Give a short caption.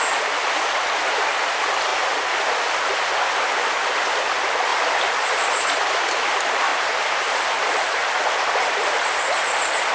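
Small forest brook rushing steadily over shallows, an even hiss of running water.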